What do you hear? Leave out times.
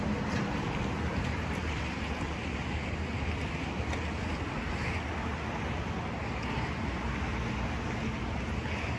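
Steady low rumble of road traffic mixed with wind noise on the microphone.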